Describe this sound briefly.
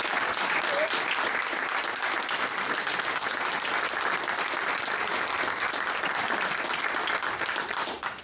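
Audience applauding steadily.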